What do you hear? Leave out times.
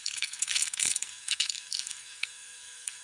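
Tiny plastic micro building bricks (LOZ iBlock diamond-micro blocks) being handled on a wooden tabletop: they are picked from a loose pile, set down and pressed together. The result is scattered sharp clicks and taps at irregular intervals.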